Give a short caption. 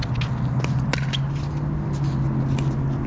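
Pickleball paddles striking the hollow plastic ball during a doubles rally.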